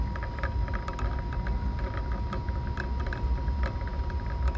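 Water flowing through a 4-inch wafer-style double-guided disc check valve at about 250 gallons a minute. The disc moves back and forth in the flow, making a slight, irregular light clicking over a low rumble. The noise is the sign of the disc not holding steady.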